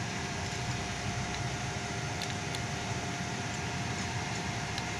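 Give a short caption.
Steady hum with a constant faint whine from a hoist motor running slowly at 12.5 Hz on a variable-frequency drive, together with the control cabinet's cooling fan.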